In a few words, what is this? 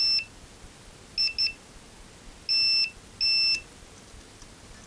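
multimeter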